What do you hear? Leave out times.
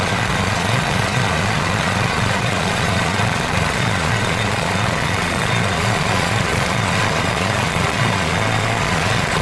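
Small engine powering a homemade hydraulic water-well drilling rig, running steadily with a fast low pulsing and a thin steady whine.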